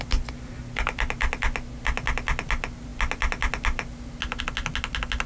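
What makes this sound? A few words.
mechanical keyboard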